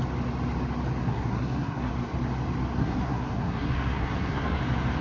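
Amana PTAC packaged terminal air conditioner running in heat pump mode, its compressor and indoor and outdoor fans giving a steady hum with air rushing through. A brighter hiss joins about three and a half seconds in.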